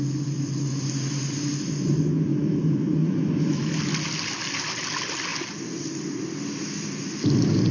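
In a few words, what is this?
film soundtrack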